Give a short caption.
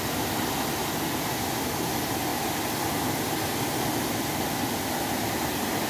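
Kutralam waterfall in spate, a torrent of water crashing down onto the rocks and bathing-area railings. It makes a loud, steady, unbroken rushing.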